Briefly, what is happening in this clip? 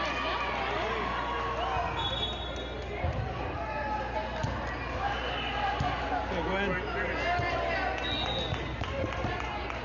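Volleyball being hit and bouncing on a gym floor, several sharp hits through a rally, under continual shouting and cheering from players and spectators.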